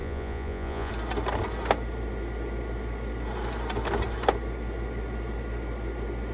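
Vivitar 3000AF slide projector's cooling fan running steadily, while the slide-change mechanism cycles twice, about a second in and again about three and a half seconds in. Each cycle is a short mechanical rattle ending in a sharp click.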